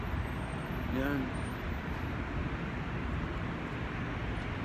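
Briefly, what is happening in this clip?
Steady urban outdoor background of road traffic: an even rushing noise with low rumble, without distinct events.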